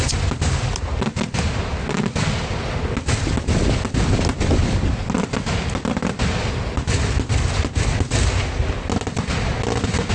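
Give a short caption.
Daylight fireworks display: aerial shells bursting in a rapid, irregular string of sharp bangs over a continuous low rumble of overlapping reports.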